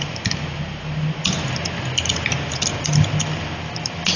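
Typing on a computer keyboard: scattered key clicks at an uneven pace, with one sharper click near the end, over a faint low hum.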